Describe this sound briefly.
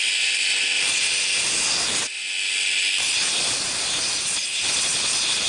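Bench grinder wheel grinding the steel edge of a rusty cleaver-style knife blade.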